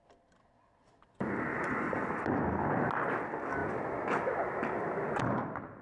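Wind noise on the microphone of a body-worn camera, starting suddenly after a moment of near silence, with a few sharp clicks or knocks. The loudest click comes about five seconds in.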